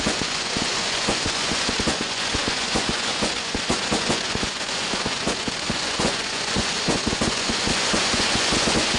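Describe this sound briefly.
Fireworks display firing a rapid barrage: a dense, continuous run of launches, cracks and bangs.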